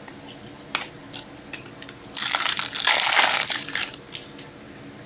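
A few faint taps, then the foil wrapper of a hockey card pack crinkling loudly for about two seconds as hands crumple it.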